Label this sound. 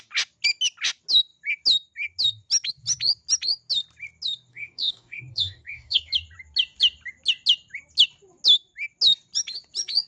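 shrike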